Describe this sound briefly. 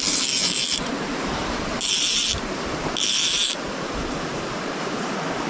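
Fly line pulled off a fly reel in four short, high-pitched buzzing pulls over the steady rush of a small rocky stream.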